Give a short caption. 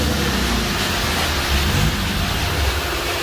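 Turbocharged 2.0-litre four-cylinder engine of a methanol-fuelled 1987 VW Jetta drag car running under load on a chassis dyno, its pitch rising and falling.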